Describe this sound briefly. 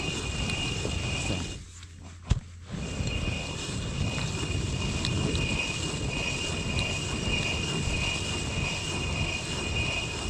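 Hand-turned rotary quern: the upper millstone grinding round on the lower stone as grain is milled into flour, a continuous stony rumble with a steady high-pitched whine on top.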